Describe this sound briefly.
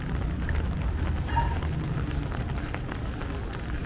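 Steady rain falling, with a dense scatter of sharp drop ticks over an even hiss.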